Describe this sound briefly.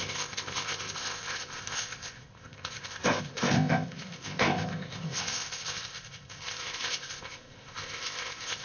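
Aluminium foil crinkling and crackling as hands fold and crimp it tightly around a whole fish, in irregular runs of crackles with short pauses.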